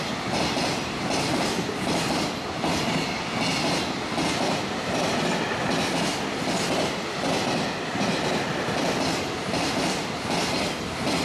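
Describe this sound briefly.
Container freight trains passing close by. The first train's wagons roll past with a steady heavy rumble.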